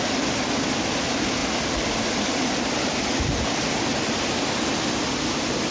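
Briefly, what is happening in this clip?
Mountain creek water rushing steadily over rocks in small cascades.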